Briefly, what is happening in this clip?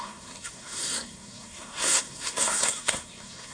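A person eating rice and beef curry by hand, with irregular wet smacks and chewing sounds as each mouthful goes in.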